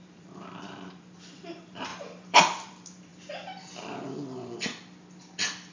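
Small white dog growling and barking: one loud bark about 2.4 seconds in, two shorter barks near the end, and low growls between. A wary reaction from a dog that is afraid of the clown figure in front of it.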